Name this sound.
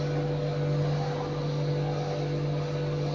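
electrical hum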